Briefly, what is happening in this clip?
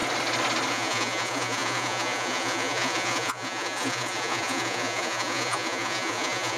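Lodge & Shipley 14-inch geared-head engine lathe running with no cut, a steady mechanical whir with faint steady tones from the drive, unbroken throughout, with one short click late on.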